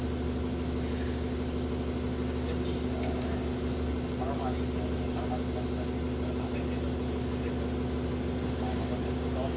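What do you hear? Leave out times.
Steady drone of a 2007 New Flyer D40LFR diesel city bus heard from inside the passenger cabin, the engine idling evenly while the bus stands.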